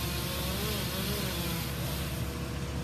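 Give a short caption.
Chainsaw running and cutting into a tree trunk, its pitch wavering as it works, over the steady drone of a wood chipper's engine.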